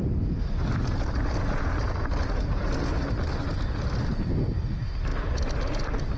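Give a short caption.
Mountain bike ridden fast down a dry dirt jump trail, heard from the rider's camera: steady wind rush over the microphone mixed with tyre roar on dirt and the rattle of the bike over rough ground, broken by a few brief lulls.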